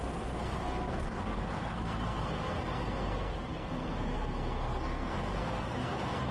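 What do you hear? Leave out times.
Ikarus 260.46 city bus heard from inside, its diesel engine and drivetrain running under way.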